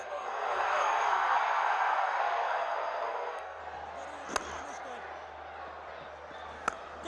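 Cricket bat striking the ball with a sharp crack just after the start, followed by a stadium crowd's roar that swells and slowly fades. Two more sharp cracks come later, the last shortly before the end as a batter pulls the next delivery.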